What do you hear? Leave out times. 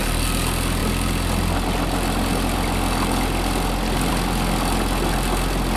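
A small boat's engine running steadily under way.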